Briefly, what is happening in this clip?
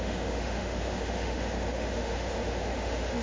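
A swarm of flies buzzing steadily while they feed on chicken bones.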